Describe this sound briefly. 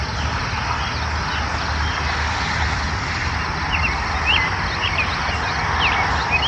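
Rural dawn ambience: many short bird chirps over a steady high drone of insects, with a low hum underneath.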